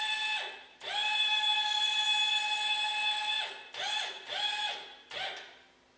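Electric linear actuators whining as they raise a wheelchair access ramp. A steady high motor whine breaks off briefly, runs again for about two and a half seconds, then comes in three short jogs before stopping, its pitch sagging at each start and stop.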